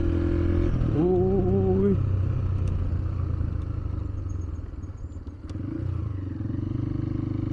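Motorcycle engine heard from on the bike while riding: it runs steadily, revs up in pitch about half a second in, drops back a second later, eases off and grows quieter in the middle, then settles back into a steady run near the end.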